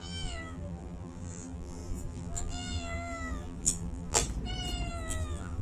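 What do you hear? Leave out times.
A cat meowing over and over, about ten short meows that bend down in pitch, with scattered sharp clicks and taps between them.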